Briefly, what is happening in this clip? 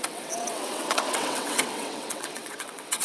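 Hand wrenches and bolt hardware clinking and clicking on steel as an awning mounting bracket is fastened to a metal roof basket: irregular, sharp metallic taps and rattles.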